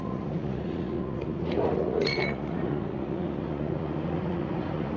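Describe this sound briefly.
Peterbilt cabover semi's diesel engine idling steadily.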